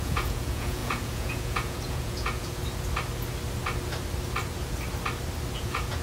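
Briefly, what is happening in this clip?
Ceiling fan running faintly, its motor humming steadily.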